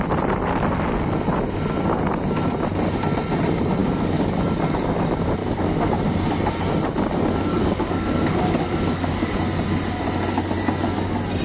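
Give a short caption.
Komatsu D155A crawler bulldozer's diesel engine running under load, with its steel tracks clanking as it pushes and levels dirt.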